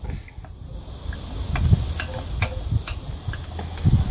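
A screwdriver clicking against the screws and metal wheel guard of an old Skil 150 mm bench grinder as the screws are undone. A handful of sharp ticks come about two to three seconds in, over low handling bumps, with a heavier knock near the end.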